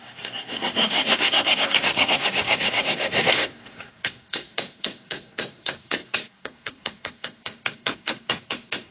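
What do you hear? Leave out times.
Wood being worked by hand with a cutting tool.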